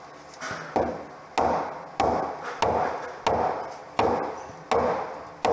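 A hammer striking steel on the underside of a John Deere 850B crawler dozer: eight steady, evenly spaced blows about two-thirds of a second apart, starting about a second in, each ringing briefly.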